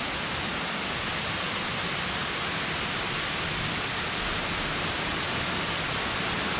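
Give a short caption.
Rushing water of Kuang Si Falls, a three-tiered waterfall cascading over rock steps into pools: a steady, even rush.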